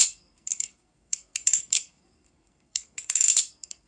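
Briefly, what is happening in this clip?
Mako V4 clone balisong trainer being flipped for a sound test: its anodized aluminium handles and bushing pivots clack shut and open in sharp metallic clicks at irregular intervals.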